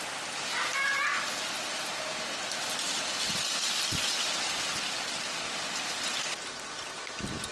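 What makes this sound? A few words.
graupel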